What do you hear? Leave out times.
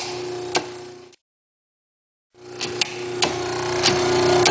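Electric motor running with a steady hum.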